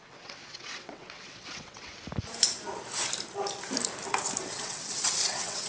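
Hands kneading moist bhajani flour dough on a steel plate: soft, irregular wet squishing and pressing. The sounds are faint at first, then come busier and louder after a single knock about two and a half seconds in.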